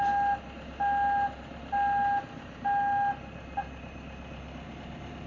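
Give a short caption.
Self-loading concrete mixer truck's Yunnei YN4102 four-cylinder diesel engine running.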